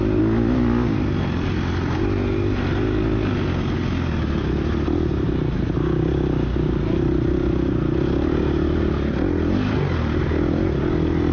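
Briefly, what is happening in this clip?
Gas Gas EX250F dirt bike's 250 cc single-cylinder four-stroke engine running under way on a trail, its revs rising and falling with the throttle.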